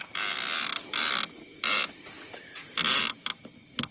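Conventional fishing reel's line-out clicker ratcheting in several bursts of up to about a second, the sign of a fish biting and pulling line off the spool.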